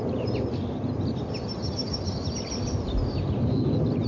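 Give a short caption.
Small songbirds chirping and singing.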